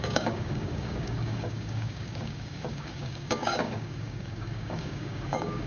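Bread cubes sizzling as they fry in ghee in a metal pan, while a steel ladle stirs them and scrapes and knocks against the pan now and then, most sharply about three seconds in.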